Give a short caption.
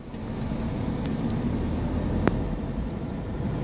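Road noise inside a moving car's cabin.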